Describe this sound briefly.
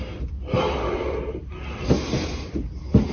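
A man breathing hard between reps of lunges while he has a cold in his throat and lungs, with a few short knocks scattered through.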